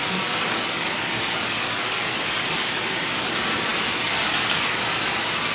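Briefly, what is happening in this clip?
Steam cleaner hissing steadily as hot steam streams from its towel-wrapped upholstery brush, which is drawn slowly over a mattress to heat-treat it for bed bugs.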